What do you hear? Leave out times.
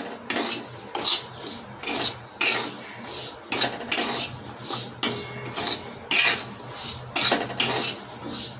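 Metal spatula scraping and clinking against a metal kadai as semolina with peanuts and curry leaves is stirred while it roasts.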